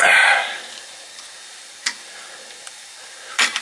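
Small clicks and knocks as MOSFET transistors are worked loose from an inverter's aluminium heat sink. There is a short, louder burst of noise just after the first click, then a faint click midway and a few more clicks near the end.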